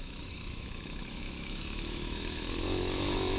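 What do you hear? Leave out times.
Dirt bike engine running while riding, heard from on board.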